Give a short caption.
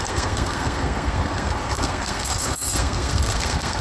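Scissors snipping through a plastic courier mailer, the polythene crinkling with many small irregular clicks.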